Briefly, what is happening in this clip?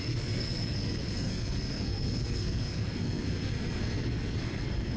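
Double-stack container cars of a Union Pacific freight train rolling past on a curve: a steady rumble of wheels on rail.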